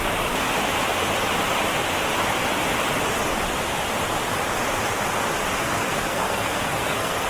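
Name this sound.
water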